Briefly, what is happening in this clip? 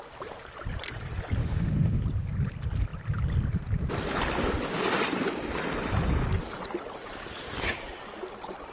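Wind buffeting the microphone in gusts over the rush of river water, with a few sharp clicks.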